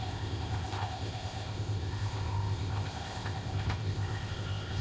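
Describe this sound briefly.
Engine of a Bobcat MT100 mini track loader running at a steady speed, with a few sharp knocks along the way.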